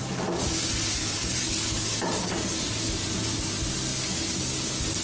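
Chopped onion, green pepper and carrot sizzling in olive oil in a frying pan, with a couple of knocks of a utensil against the pan, as diced venison is tipped in from a bowl.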